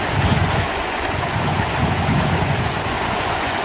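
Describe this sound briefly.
Fast-flowing river rushing steadily, with wind buffeting the microphone in uneven low gusts.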